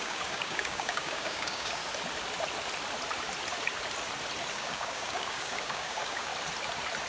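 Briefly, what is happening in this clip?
Shallow, rocky stream flowing steadily over stones: an even babble of running water with small scattered ticks and splashes.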